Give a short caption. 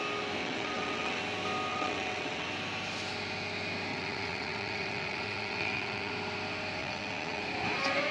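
Diesel engine of a Liebherr LB 36 rotary piling rig running steadily.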